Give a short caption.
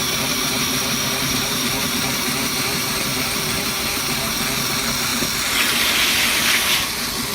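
Steady faint hiss of room tone.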